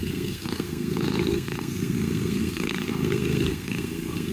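A low, continuous rumble that swells and fades about once a second, with a single sharp click near the end.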